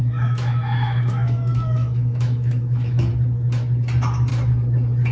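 A rooster crows once, starting about half a second in and lasting about two seconds, over a steady low hum and light clicks from metal furring channels being handled.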